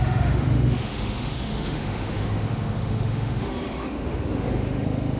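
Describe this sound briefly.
Steady low outdoor rumble, with a faint steady high-pitched tone over most of it and a couple of brief faint pitched sounds.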